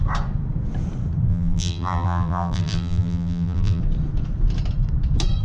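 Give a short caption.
Screwdriver clicking and scraping as it backs screws out of a sheet-metal blower housing, with a dog barking now and then.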